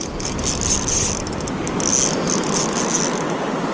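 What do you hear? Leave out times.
Ryobi Smurf 800 spinning reel being cranked steadily, its gears whirring and ticking as line is reeled in with a fish on.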